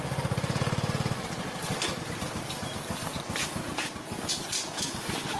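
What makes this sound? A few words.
motorbike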